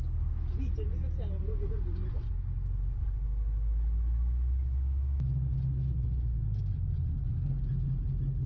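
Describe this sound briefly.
Engine of a shared passenger vehicle running, heard from inside its open cabin: a loud, continuous low rumble whose pitch shifts a few times, with passengers' voices at times.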